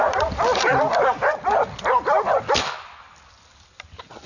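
Hog dogs baying and yipping rapidly at a bayed wild hog, ending about three seconds in with a single sharp crack from a .50-caliber Seneca Dragon Claw air rifle being fired.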